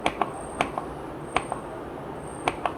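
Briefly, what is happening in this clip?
Plastic push-buttons on a Bajaj Pygmy Go rechargeable mini fan being pressed over and over to switch its LED light: about a dozen short sharp clicks, some in quick pairs, against near silence.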